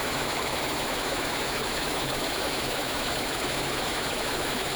on an ancient bridge, stream, Binaural recordings, Sony PCM D100+ Soundman OKM II
12 September, 13:15